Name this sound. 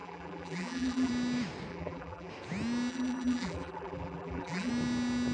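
alarm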